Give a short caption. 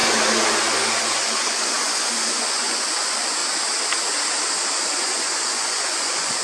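Steady rushing of a mountain stream.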